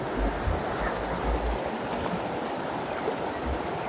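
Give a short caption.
Swollen, muddy river in flood rushing steadily past the bank.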